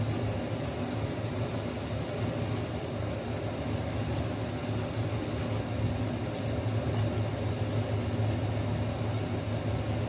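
Steady low hum with an even hiss over it: room noise.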